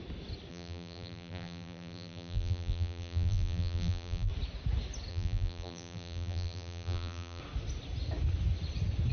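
Wind buffeting the microphone in gusts, strongest from about two and a half seconds in, over many faint, short, high chirps of munias.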